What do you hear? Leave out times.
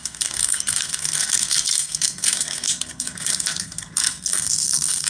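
Foil wrapper of a Pokémon Lost Origin booster pack crinkling steadily as it is handled and torn open, after a few light taps of cards being set down.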